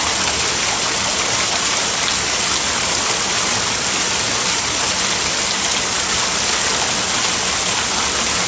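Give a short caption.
Steady rushing hiss of running or falling water.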